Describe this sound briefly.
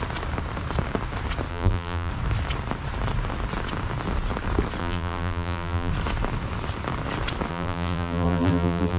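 Heavy rain falling steadily, with many sharp close drop-hits standing out from the hiss of the downpour.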